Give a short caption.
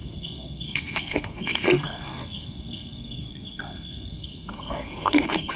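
Steady high-pitched chorus of crickets and other night insects.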